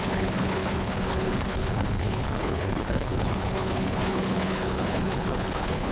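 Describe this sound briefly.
Ultralight trike's engine and propeller running steadily at cruise in flight, a constant loud drone over rushing air.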